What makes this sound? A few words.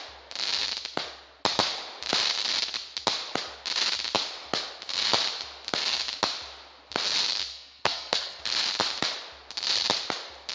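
fireworks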